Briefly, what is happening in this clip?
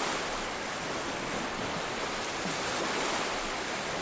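Ocean waves washing over rocks.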